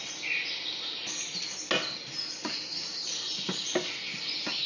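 Wooden spatula stirring rolled oats as they dry-roast in a nonstick pan: a dry rustling scrape with light taps of the spatula on the pan, and one sharper knock about two seconds in.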